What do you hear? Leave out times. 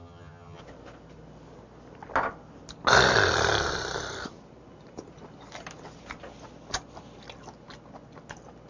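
Close-miked wet chewing of a mouthful of thick-cut raw red sea bream sashimi, with small clicks and smacks.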